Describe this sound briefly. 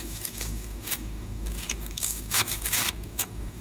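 Slime being pressed, folded and peeled out of a plastic heart-shaped mold, giving many small sticky crackles and clicks.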